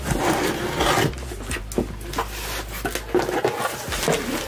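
Scissor blade drawn along packing tape, slitting open a cardboard shipping box with a rasping, scraping sound, followed by scattered clicks and a few sharp knocks near the end.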